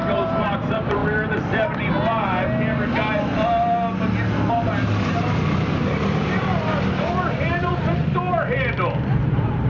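A pack of race cars running together in a steady, continuous engine drone, with a voice talking over it.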